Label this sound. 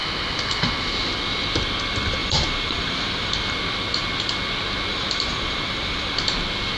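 computer mouse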